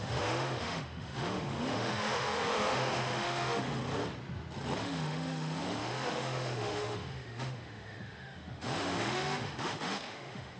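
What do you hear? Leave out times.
Bigfoot monster truck's engine revving hard, its pitch climbing and falling again and again, with several brief drops where the throttle is lifted.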